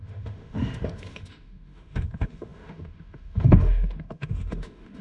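Scattered clicks, rattles and knocks of handling, with a heavy low thump about three and a half seconds in and a smaller one near the end.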